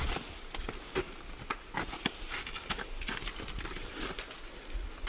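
Irregular light clicks, taps and crunches, a few a second: people moving on foot over glacier ice and stones, with their gear knocking.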